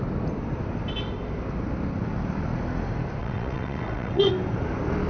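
Steady riding noise from a Yamaha Aerox 155 scooter under way, its single-cylinder engine mixed with wind and road noise. A short vehicle horn beep sounds about four seconds in.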